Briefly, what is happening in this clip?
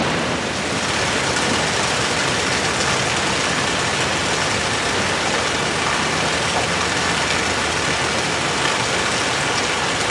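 Heavy rain falling steadily.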